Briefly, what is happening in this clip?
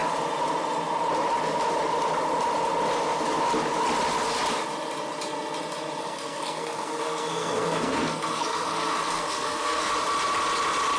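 CNC milling machine's end mill cutting into a plastic spool wound with brass wire: a steady spindle whine over continuous rattling, chattering cutting noise.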